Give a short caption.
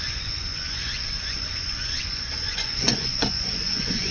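Steady high-pitched insect trill, with a few short metallic clanks of cookware and tongs on a charcoal grill.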